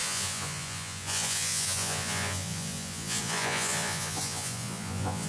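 Gram-flour dhirde batter sizzling and hissing as it is poured onto a hot, oiled tawa, swelling louder twice, about one and a half and nearly three and a half seconds in.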